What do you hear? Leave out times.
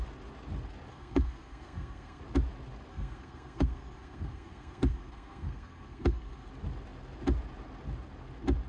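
Windshield wipers sweeping continuously, heard from inside the car.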